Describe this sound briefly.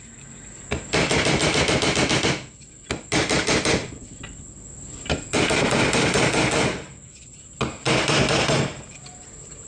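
Metal motor housing of an old Hitachi G13S1 angle grinder rapped hard and fast against the steel jaw of a bench vise to knock the armature loose.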